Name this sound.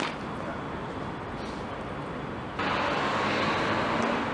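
footsteps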